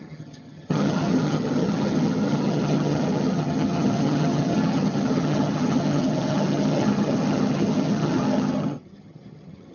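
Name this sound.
balloon burner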